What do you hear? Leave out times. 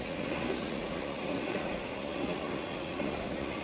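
Intermodal freight train passing close by, its trailer and container cars rolling over the rails in a steady, even wheel-on-rail noise.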